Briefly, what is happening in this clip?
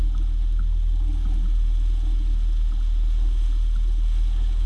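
Single outboard motor running steadily with the boat under way, under a heavy low rumble of wind on the microphone and the hiss of the wake.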